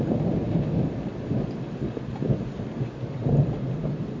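Thunder rumbling continuously through a thunderstorm, swelling several times, with rain falling.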